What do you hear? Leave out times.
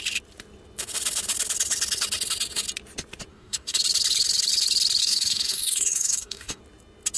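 Coping saw cutting a thin wooden blank, the footage sped up so the strokes run together into a fast, high rasp. It comes in four bursts with short pauses between them.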